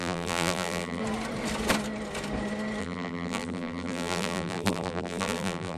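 Ford Fiesta RS WRC rally car engine at high revs. Its note holds level for a few seconds, then drops and climbs again twice as the driver lifts and shifts gears. Sharp knocks come about one and a half seconds in and again about four and a half seconds in.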